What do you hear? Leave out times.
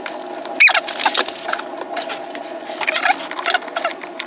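Bar clamps being fitted and screwed tight one after another around a glued plywood fan impeller: scattered clacks, clicks and short squeaks.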